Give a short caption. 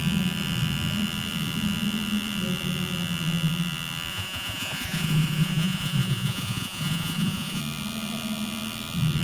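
Coil tattoo machine buzzing steadily while the needle lines the stencil outline into skin.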